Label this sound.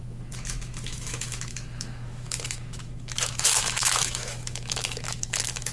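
plastic wrapper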